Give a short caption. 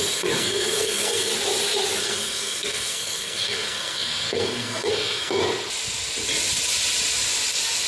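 Fish pieces frying in hot oil in an aluminium pot over a wood fire: a steady sizzle, stirred now and then with a metal spoon.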